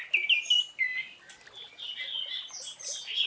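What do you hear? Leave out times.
Orange-headed thrush singing: a long run of quick, varied, high whistled and twittering phrases with short pauses between them.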